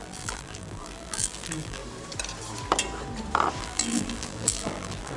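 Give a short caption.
Utensils stirring and mixing naengmyeon noodles with sauce in a stainless steel bowl: irregular small clicks and scrapes against the metal over a wet, hissing stir.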